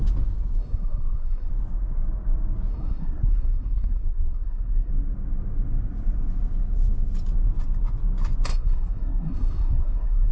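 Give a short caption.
Steady low rumble of road and tyre noise inside the cabin of a Tesla electric car driving, with a few faint clicks.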